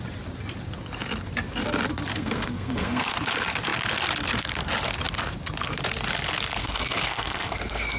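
Parchment paper crinkling as hands wrap it around a hamburger, a quick run of crisp crackles that grows louder and busier about three seconds in.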